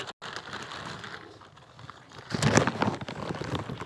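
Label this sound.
plastic sheet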